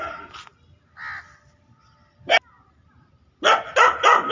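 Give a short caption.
Dog barking in quick runs of several barks, with single barks in between.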